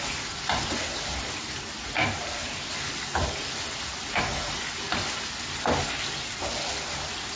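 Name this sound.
frying chicken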